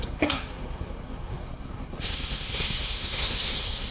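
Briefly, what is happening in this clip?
Aerosol can of spray adhesive hissing in long bursts.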